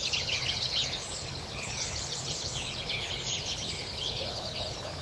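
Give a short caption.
Dawn chorus over open pasture: many birds sing at once, most of them at a distance, in dense overlapping trills and phrases. The birds noted for this recording are green woodpecker, common buzzard, wood pigeon, chaffinch and wren.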